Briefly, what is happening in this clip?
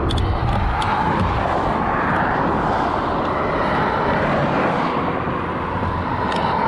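Wind rumbling on the microphone of a moving bicycle.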